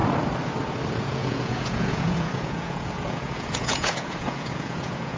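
Steady workshop background noise with a few sharp clicks, a quick cluster of them about three and a half seconds in, from metal parts of a steering column being handled on a bench.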